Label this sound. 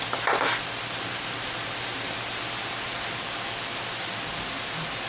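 room tone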